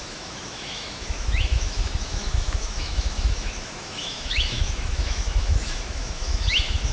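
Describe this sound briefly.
Several small birds calling, with many short high chirps and quick whistled slurs overlapping throughout.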